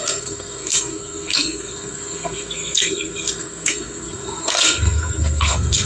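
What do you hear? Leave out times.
Close-up eating sounds of Jollibee French fries.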